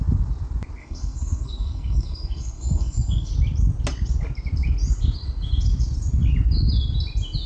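Birds chirping in quick, overlapping short calls over a low, uneven rumble, with one sharp click about halfway through.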